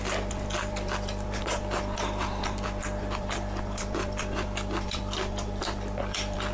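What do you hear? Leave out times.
Close-miked chewing of cooked pork: wet mouth clicks and smacks throughout.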